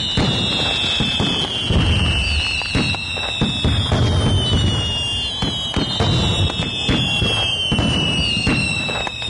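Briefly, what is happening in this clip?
Fireworks going off: a dense, continuous run of crackling and bangs.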